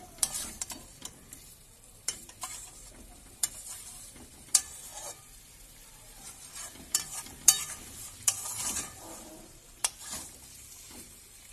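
Chicken pieces being stirred in a metal pan, the stirring utensil scraping and knocking against the pan at irregular moments over a soft sizzle.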